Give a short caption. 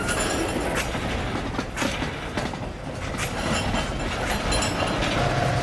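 Freight train wagons rolling past close by: a steady rumble of steel wheels with clickety-clack over the rail joints.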